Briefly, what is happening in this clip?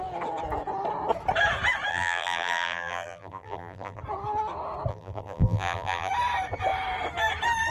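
Gamecock roosters crowing and clucking.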